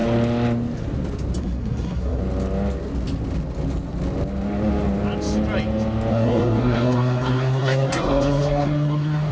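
Rally car's engine heard from inside the cabin under hard acceleration: the revs climb, drop at a gear change about half a second in, stay lower for a couple of seconds, then climb steadily again from about halfway.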